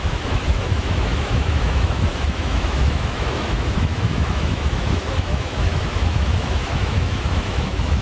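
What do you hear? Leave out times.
Ocean surf washing on a shore in a steady, unbroken roar, with wind buffeting the microphone and adding a deep rumble.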